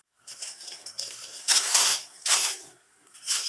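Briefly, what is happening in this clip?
Plastic courier pouch crinkling and rustling as it is handled and cut open with scissors: a dense run of crackles and small snips.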